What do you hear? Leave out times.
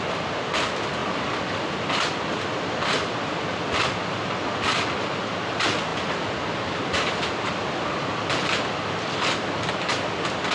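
Steady rush of water.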